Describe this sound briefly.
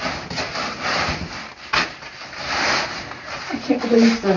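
Clothing and boots scraping and rustling against rock as a caver wriggles through a tight, muddy passage, in a series of irregular shuffles.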